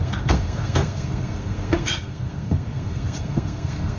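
Cleaver chopping through a crisp-skinned roast goose onto a wooden chopping block: sharp, unevenly spaced chops, about two a second, over a steady low rumble and hum.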